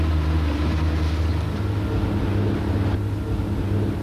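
Small boat's outboard motor running at low speed, a steady low engine hum whose note steps up slightly about one and a half seconds in. Light wind on the microphone.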